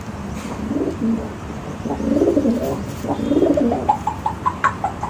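African grey parrot making low, soft cooing mutters, then breaking into a run of short, quick chirps, about four a second, near the end.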